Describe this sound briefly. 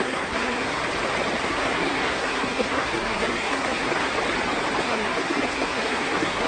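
Mountain valley stream, water rushing in a steady, unbroken wash.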